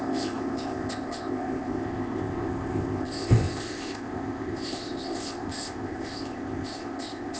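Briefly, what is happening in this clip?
Dental lab handpiece running steadily with a thin disc, grinding and trimming a milled Katana zirconia full-arch. It gives short scratchy bursts of grinding each time the disc bites into the chalky zirconia, over the continuous motor whine.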